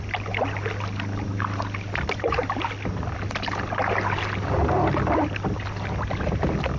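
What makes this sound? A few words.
kayak paddle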